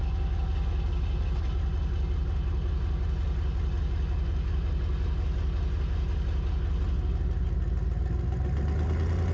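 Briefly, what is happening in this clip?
Humvee's V8 diesel engine idling at the exhaust tip.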